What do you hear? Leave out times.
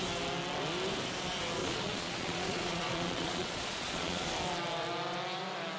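Several 116cc underbone racing motorcycles passing at race speed, their engines wailing and overlapping as each one's pitch rises and falls through the gears.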